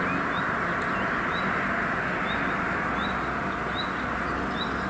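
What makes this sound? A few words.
bird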